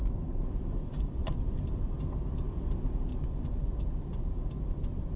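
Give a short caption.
Steady low rumble of a moving car's engine and tyres heard from inside the cabin.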